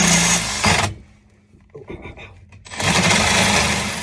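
Cordless drill boring a 3/4-inch hole through metal, with the bit cutting and throwing hot filings. It runs in two spurts: about a second of drilling, a pause, then a longer run from about three seconds in.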